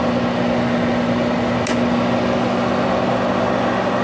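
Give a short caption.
Andily electric space heater's fan blowing with a steady hum, and several sharp clicks as its control knobs are turned.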